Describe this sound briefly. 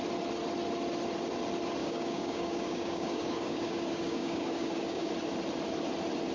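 Straight-piped International DT466E inline-six diesel of a school bus, heard from the cab, pulling under acceleration.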